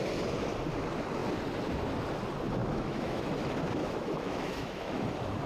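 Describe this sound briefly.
Sea surf washing over a rock ledge, with wind buffeting the microphone.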